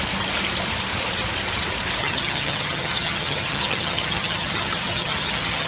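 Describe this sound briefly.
Shallow stream spilling over a low step in its bed: a steady babble of running water.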